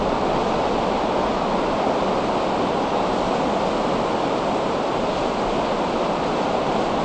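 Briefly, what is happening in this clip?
Pacific Ocean surf washing steadily onto the beach, with wind gusting over the microphone as a low, uneven rumble.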